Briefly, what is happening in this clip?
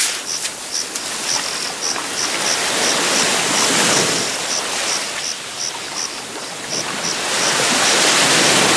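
Surf washing on a sandy beach, the waves swelling and ebbing.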